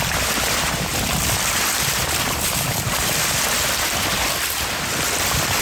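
Wind buffeting the microphone over the wash of small waves in shallow sea water: an uneven low rumble and a hiss that swells and fades.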